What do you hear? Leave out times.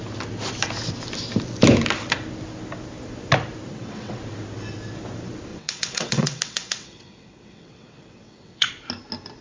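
A kitchen knife cutting through a block of cold butter.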